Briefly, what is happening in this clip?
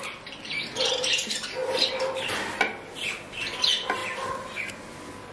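Old badminton racket strings being cut out with a box cutter: a run of sharp clicks and snaps, irregular and close together, as the strings part.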